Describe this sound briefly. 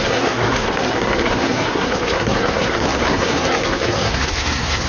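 Dakgalbi, spicy chicken and vegetables in sauce, sizzling and bubbling on a griddle pan with a steady hiss.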